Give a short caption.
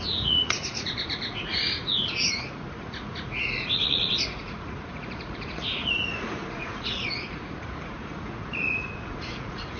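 Small songbirds chirping and singing: a string of short chirps, down-slurred whistles and a few quick trills, some overlapping.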